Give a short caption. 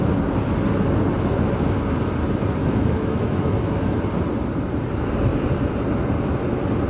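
Heavy diesel earthmoving machinery working, a loud, steady engine drone without a break.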